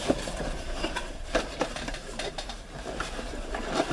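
Cardboard mystery box and the Funko Pop box inside being handled and slid out: scattered light rustles and small taps of cardboard.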